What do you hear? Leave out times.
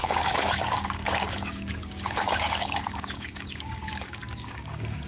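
Puddle water splashing and sloshing as a plastic toy car is swished back and forth in it to wash off mud, in a few bursts.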